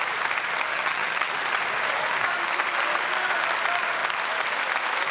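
Sustained applause from many deputies clapping together, an even crackle that holds steady throughout.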